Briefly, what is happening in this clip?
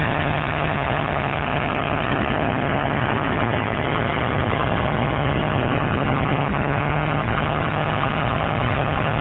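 Small tractor engine running steadily with a rapid, even beat while it tows a trailer loaded with logs.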